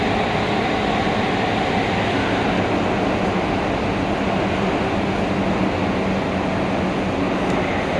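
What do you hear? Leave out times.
A Yokohama Minatomirai Y500-series train running through a subway tunnel, heard from inside the car by the gangway. There is a loud, steady rumble of wheels and running gear.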